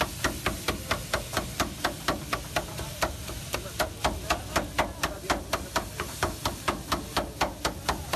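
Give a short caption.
Metal scraper blade chopping filling on a hot steel flat-top griddle.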